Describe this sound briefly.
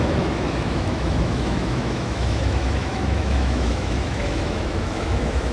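Steady rushing noise of water splashing in a stone courtyard fountain, with an uneven low rumble of wind on the microphone.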